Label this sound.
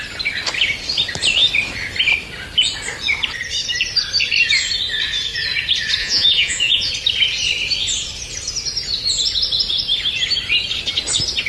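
songbirds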